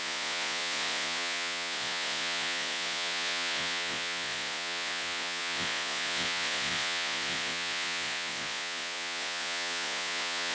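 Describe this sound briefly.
Heavy rain pouring down in a strong windstorm, a steady loud rushing hiss.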